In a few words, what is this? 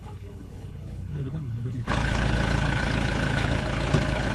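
van engine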